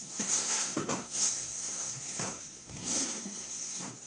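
Grocery packaging being handled and set down: crinkling plastic and cardboard boxes knocking, in several short bursts.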